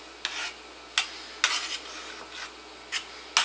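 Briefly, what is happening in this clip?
Metal spoon scraping through mashed potato against a metal pan, with a few sharp clinks of spoon on metal scattered through.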